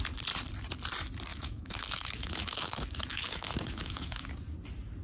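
Foil wrapper of a Pokémon trading card booster pack crinkling and tearing as it is ripped open by hand, a rapid run of crackles that stops about four seconds in.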